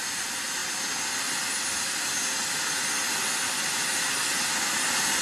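Radio-controlled model jet's miniature turbine engine running on the ground: a steady rushing hiss with a thin high whine, slowly getting louder.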